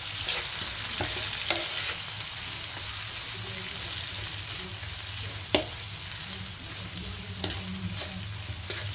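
Onions, garlic and bird's-eye chillies sizzling in hot oil in a wok, stirred and scraped with a wooden spatula: aromatics being sautéed until fragrant. A few knocks of the spatula on the pan punctuate the steady sizzle, the sharpest about five and a half seconds in.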